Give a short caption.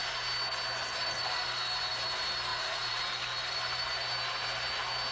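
A high-speed electric motor, such as a vacuum or blower, spins up to a steady high whine over a broad rushing hiss, runs evenly.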